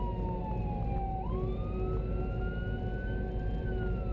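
Emergency vehicle siren in a slow wail: it slides down in pitch, sweeps back up about one and a half seconds in, climbs slowly, and starts falling again near the end. Under it runs the steady rumble of the vehicle driving at speed.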